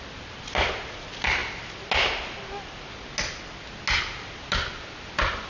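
WC Knives "The Prepper" custom chopper knife chopping into a downed tree limb: about eight sharp chops, mostly about two thirds of a second apart, with a short pause after the first and after the fourth, the loudest about two seconds in.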